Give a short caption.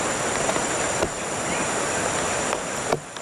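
Plastic lid of a self-heating meal box pressed down onto its tray, giving three sharp clicks, the last the loudest, over a steady high drone of insects.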